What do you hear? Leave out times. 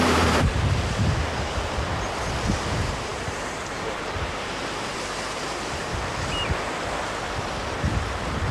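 A boat's engine running steadily and loudly.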